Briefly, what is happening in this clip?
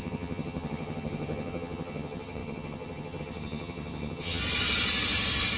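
A steady, fast-pulsing mechanical hum.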